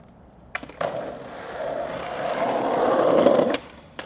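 Skateboard slapped down on pavement with a sharp clack, then its wheels rolling on asphalt, growing steadily louder. The rolling cuts off abruptly near the end as the board leaves the ground for a trick.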